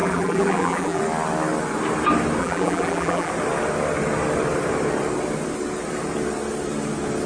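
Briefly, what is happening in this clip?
A single-engine aircraft engine running steadily on the ground.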